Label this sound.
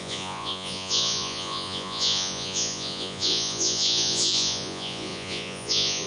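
chirping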